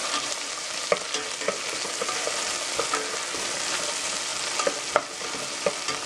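Chopped onion frying in hot ghee and oil in a stainless steel pot, with a steady sizzle, stirred with a wooden spatula that clicks and scrapes against the pot now and then.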